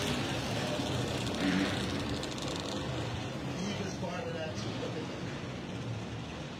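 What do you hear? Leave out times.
Loud city street traffic: motor vehicle engines, including a motorcycle, running and revving, over indistinct voices.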